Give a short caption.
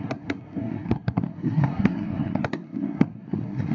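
Fireworks display: aerial shells bursting and crackling.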